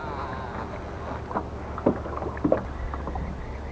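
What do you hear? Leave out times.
Water lapping and slapping against a small fishing boat's hull.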